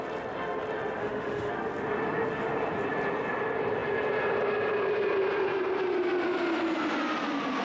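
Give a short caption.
A formation of F-15J fighter jets flying past with loud jet-engine noise.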